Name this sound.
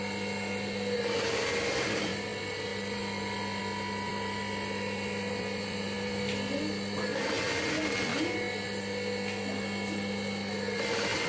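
sewing machine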